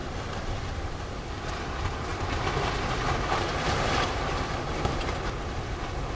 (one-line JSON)
{"title": "Cologne, Neusser Wall, Deutschland - Storm", "date": "2013-10-28 07:28:00", "description": "A heavy autumn storm named \"Christian\" shaking the trees in the backyard and tearing off the tarpaulins of a scaffolding.", "latitude": "50.96", "longitude": "6.96", "altitude": "55", "timezone": "Europe/Berlin"}